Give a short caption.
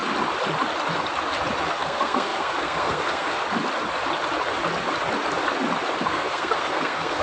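Small mountain stream running over rocks in little cascades: a steady rushing of water with gurgles and small splashes.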